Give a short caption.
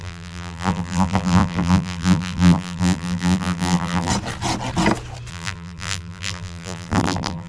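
A farrier's rasp filing a horse's hoof in bursts of quick scraping strokes, with short pauses and a few sharp knocks between them, during a hoof trim.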